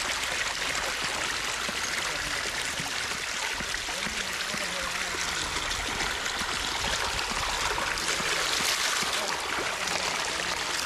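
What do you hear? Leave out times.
Water gushing out of a hose pipe into a stone channel: a steady rush and splash of flowing water.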